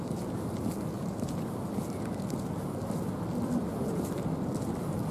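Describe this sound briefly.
Footsteps of someone walking on pavement over a steady outdoor background noise.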